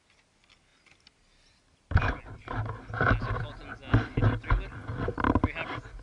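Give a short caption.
Camera being picked up and moved.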